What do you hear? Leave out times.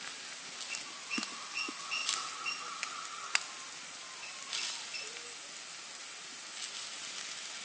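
Grated potato and egg frying on a hot iron griddle: a light, steady sizzle with a few sharp crackles.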